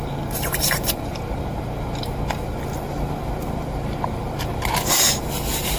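Biting and chewing into a crunchy batter-fried Korean corn dog, with one crunching burst about half a second in and a louder one near the end, over a steady low hum of the car.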